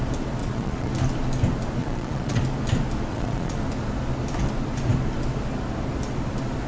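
Computer mouse clicking: scattered, irregular light clicks over a faint steady low hum.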